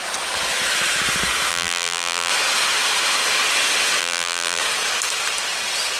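Steady rushing noise of a laboratory heating oven's air-circulation fan running with the oven door open, with a few low knocks early on as the door swings and a light click about four and a half seconds in.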